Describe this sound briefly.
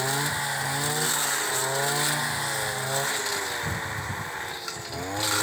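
Petrol brush cutter cutting dry grass and weeds, its engine revving up and dropping back over and over.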